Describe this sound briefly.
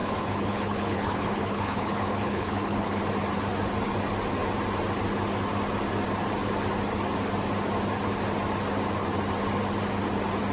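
Steady interior noise of a Hawker 900XP business jet in cruise at 35,000 feet: an even rush of airflow with a constant low hum, unchanging throughout.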